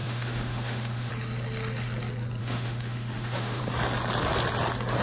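Clear plastic bag and disposable plastic gloves crinkling and rustling, getting louder from about three and a half seconds in, over a steady low hum.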